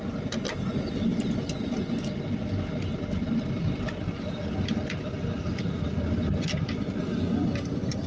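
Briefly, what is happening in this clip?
Small metallic clicks and clinks from hand work on an alternator's wiring and terminals, a few at a time, over a steady low rumble.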